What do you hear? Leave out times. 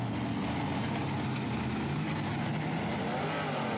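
Lifted mud truck's engine revving hard, its pitch climbing and falling again and again as the big tires spin and churn through deep mud.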